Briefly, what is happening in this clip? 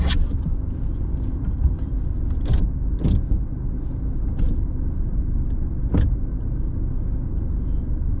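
Car engine and cabin rumble from inside the car as it creeps through a parking lot and sits idling.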